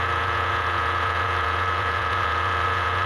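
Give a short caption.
Paramotor engine and propeller running steadily in flight, a constant droning hum.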